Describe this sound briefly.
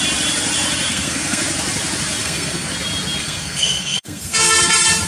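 Steady low background rumble.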